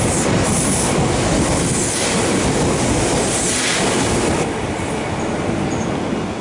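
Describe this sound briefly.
Odakyu 5000 series electric train pulling away from a platform: its traction motors give a whine that rises in pitch as it gathers speed, over a running rumble.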